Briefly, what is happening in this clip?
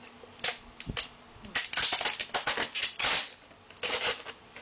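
Thin plastic water bottle being cut in half with scissors.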